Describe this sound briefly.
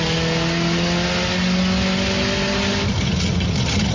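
Race car engine running hard.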